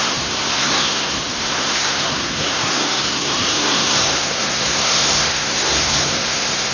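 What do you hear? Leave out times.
High-pressure washer wand spraying a steady jet onto a car's bodywork and the wet concrete, a continuous hiss of water with a faint low hum underneath.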